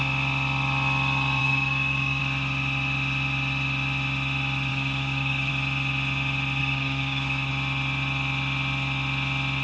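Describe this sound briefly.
Roots rotary-lobe air blowers running steadily to supply aeration air for sewage treatment.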